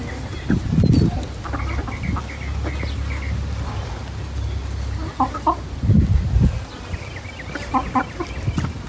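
Chickens clucking: a quick run of short calls about two seconds in, then pairs of calls around five and a half and eight seconds. Two low thumps, about a second in and near six seconds, are the loudest sounds.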